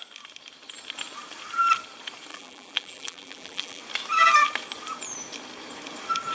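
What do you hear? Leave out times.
A bicycle rolling along a wet paved road: steady tyre and riding noise that grows louder through the ride.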